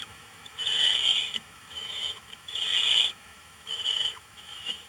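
Barn owl nestlings giving raspy hissing begging calls, short rasps repeated about once a second.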